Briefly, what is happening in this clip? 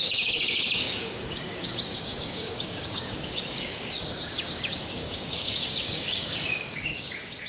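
Nature ambience of birds chirping over a steady high hiss.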